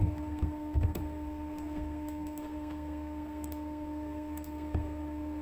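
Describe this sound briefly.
Steady electrical hum with several fixed tones, with scattered sharp clicks of a computer mouse and keyboard.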